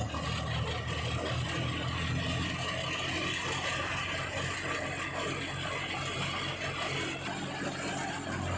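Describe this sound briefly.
Tractor-driven wheat thresher running steadily under load as sheaves are fed through it. It makes a loud, even mechanical din with a low engine drone beneath.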